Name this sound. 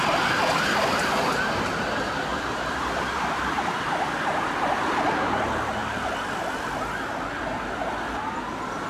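fire engine siren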